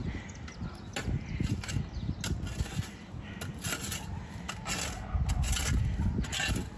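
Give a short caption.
Scattered knocks and clicks.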